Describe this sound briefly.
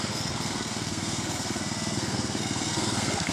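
Royal Enfield Thunderbird 500's single-cylinder engine running at low revs as the motorcycle rides through a shallow river.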